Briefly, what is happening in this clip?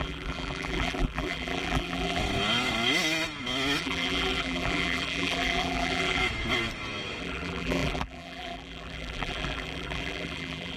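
Husqvarna TC125 two-stroke motocross bike engine heard from on the bike while riding, its pitch repeatedly rising and falling as the throttle is opened and closed.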